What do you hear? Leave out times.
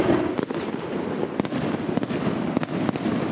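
Fireworks display.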